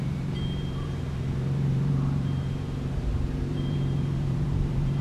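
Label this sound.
engine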